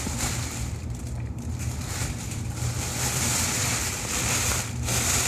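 Thin plastic grocery bag crinkling and rustling as potatoes are put in and the bag is wrapped tightly around them, louder in the second half.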